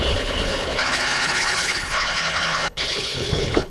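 Small cordless power driver whining as it spins out the 7mm screws holding a truck door panel, its pitch shifting and rising as the motor runs, with a brief stop about three seconds in before it runs again.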